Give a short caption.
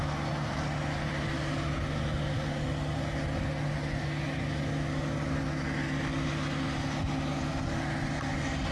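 John Deere tractor's diesel engine running at a steady pitch as it pulls a loaded LEON vertical manure spreader, with a few brief knocks.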